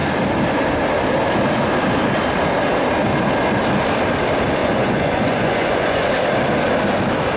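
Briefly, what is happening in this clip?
Passenger train coaches rolling past, their wheels clattering over the rail joints in a steady, continuous rumble.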